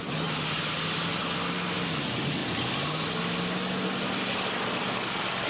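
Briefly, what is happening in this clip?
Several demolition-derby cars' V8 engines revving up and down again and again over a dense engine noise, with a few sharp bangs from cars ramming one another.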